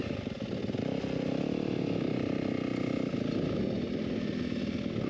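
2023 Yamaha YZ250F's single-cylinder four-stroke engine running as the bike pulls away and rides along a dirt track, the revs rising and falling with the throttle. It is heard close up from the rider's helmet camera.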